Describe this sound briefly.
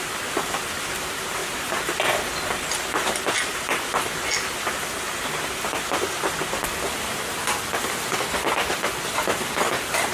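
Irregular light metallic clicks and taps of thin steel wires against an electric motor's end shield and bearing cap as they are worked through its bolt holes, over a steady faint hiss.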